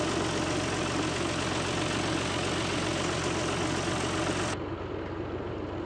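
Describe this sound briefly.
New Holland Ghazi tractor's diesel engine running steadily under load, driving a tube-well pump through its spinning PTO shaft.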